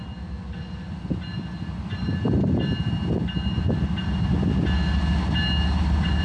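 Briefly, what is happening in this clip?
CSX diesel freight locomotive approaching.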